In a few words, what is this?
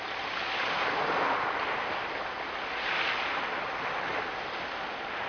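ambient noise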